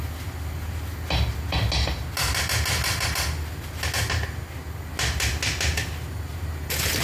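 Bursts of quick clicks and crackles, several a second, as crisp fried papadams are handled with a metal spatula over a wok, above a steady low hum.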